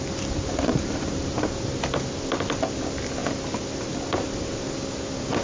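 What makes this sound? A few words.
taps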